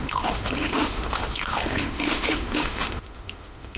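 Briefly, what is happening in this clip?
Close-miked eating sounds of jjapagetti noodles and napa cabbage kimchi.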